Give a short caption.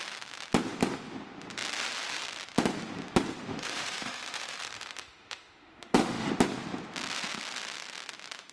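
1.3G firework barrage cakes firing.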